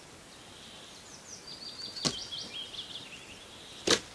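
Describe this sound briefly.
A few sharp snaps and cracks of wood at a campfire being got going.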